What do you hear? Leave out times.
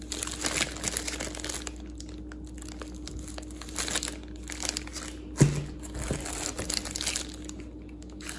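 Packaging being handled and unwrapped: irregular crinkling and rustling of plastic wrap.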